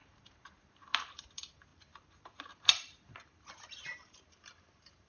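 Irregular light clicks and taps of plastic and metal parts being handled and fitted on a Henry vacuum cleaner's floor head, with one sharp click about two and a half seconds in.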